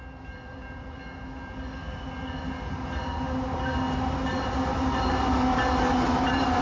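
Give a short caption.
CN freight train's diesel locomotive approaching and running through a level crossing, growing steadily louder.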